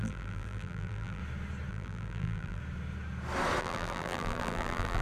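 Tractor engine running with a steady low hum, heard from inside the cab. About three seconds in, this gives way suddenly to a much louder rushing noise.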